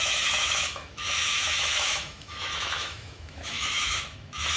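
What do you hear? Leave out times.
Lego Boost electric motors driving a small Lego forklift on wheels and a track across a tiled floor.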